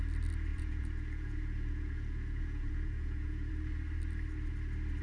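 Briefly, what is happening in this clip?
Mariner outboard motor running steadily, driving the boat along.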